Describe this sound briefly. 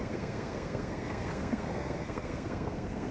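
Surf breaking and washing up a sandy beach.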